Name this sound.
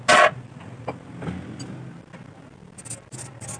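spray can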